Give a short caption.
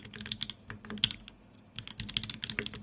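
Fast typing on an ORI CLS-2//65 custom mechanical keyboard fitted with lubed Tangerine linear switches, TX switch films, a brass middle plate and GMK keycaps: a dense run of key clacks with a few short pauses.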